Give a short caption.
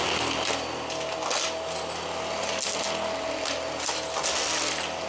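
Cordless upright vacuum running over thick carpet with a steady hum and a tone that keeps breaking up, while coins it sucks up clink and rattle through it in many sharp clicks.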